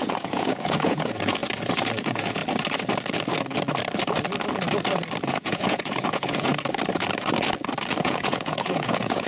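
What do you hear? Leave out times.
Strong mountain wind in a snowstorm buffeting the microphone: a dense, steady rushing noise full of small crackles.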